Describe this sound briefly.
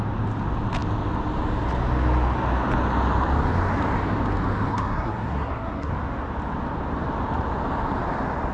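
City street traffic: cars driving past one after another.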